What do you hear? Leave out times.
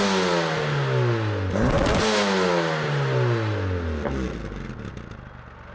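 Exhaust of a turbocharged Honda Civic with a full 3-inch system and a Dynomax VT valved muffler. It idles.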